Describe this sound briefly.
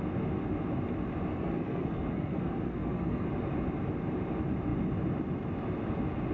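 Steady cabin noise inside a Boeing 747 taxiing, its engines at low taxi power with a continuous low rumble from the airframe and wheels.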